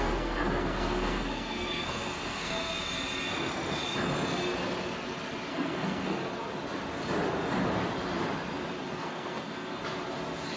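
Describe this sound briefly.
Metal-spinning lathe turning a sheet-metal bowl while a hand-held spinning tool presses against it: a continuous rough rasp with shifting scrapes.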